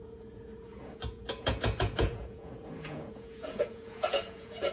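A tin can and a utensil clink and knock against an Instant Pot's inner pot as canned diced tomatoes are scraped in. There is a quick run of knocks about one and a half seconds in, then a few scattered ones, over a faint steady hum.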